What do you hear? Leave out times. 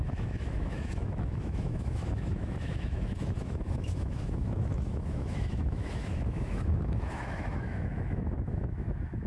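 Container wagons of a fast freight train passing close by: a loud, steady rush and rattle of wheels on the rails, with wind buffeting the microphone.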